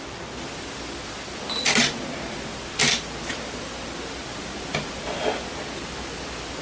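Canon DSLR taking a picture: a short high beep, then a loud shutter clack about one and a half seconds in, and another sharp click about a second later.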